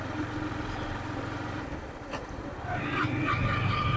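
Yamaha MT-15 V2's 155 cc liquid-cooled single-cylinder engine running as the motorcycle is ridden along. It grows louder about three seconds in, with a higher steady tone joining it.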